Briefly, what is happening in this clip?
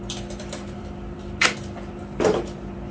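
Plastic clicks from pressing the speed-setting button and handling a cordless impact wrench.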